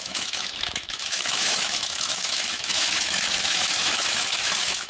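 Large clear plastic bag crinkling and crackling irregularly as a cat moves about inside it.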